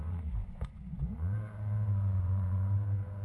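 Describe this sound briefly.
Kawasaki 1100 ZXi jet ski's three-cylinder two-stroke engine running steadily under tow load.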